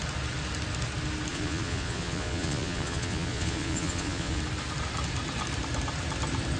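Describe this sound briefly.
Model freight train rolling past, its cars' wheels making a steady, fine rattle of small ticks on the track, with a faint on-and-off hum.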